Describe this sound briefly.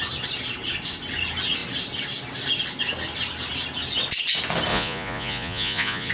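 Budgerigars chattering and warbling steadily, broken by a dozen or so sharp, loud chirps.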